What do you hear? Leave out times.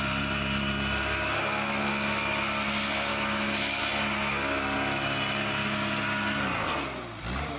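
The engine of a tractor-mounted hydraulic tree spade, held at high, steady revs with a whine on top while the spade blades are driven into the soil around a young tree.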